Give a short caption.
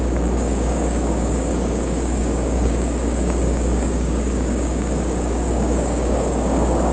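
Steady rumbling noise over a constant low hum, with no distinct events.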